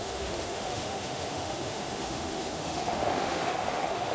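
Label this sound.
rain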